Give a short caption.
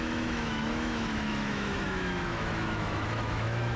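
Porsche 944's inline-four engine heard from inside the cabin, driven hard on a dirt rallycross course, its note climbing and dropping again and again as the driver accelerates and lifts. Steady tyre and gravel noise runs underneath.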